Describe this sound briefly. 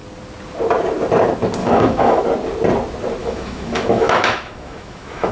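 Clatter of handling on a workbench.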